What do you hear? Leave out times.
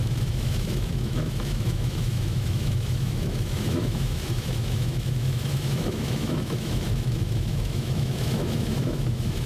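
Car cabin noise while driving on a wet, slushy snow-covered road: a steady low engine and road rumble with the hiss of the tyres on slush.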